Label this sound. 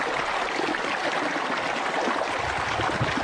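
river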